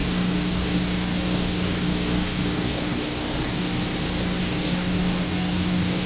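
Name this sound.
background noise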